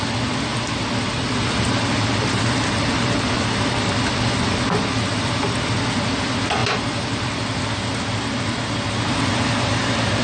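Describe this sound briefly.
Steady low mechanical hum with a hiss over it, with three short sharp clicks.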